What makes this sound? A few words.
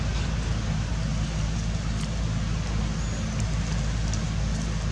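motor hum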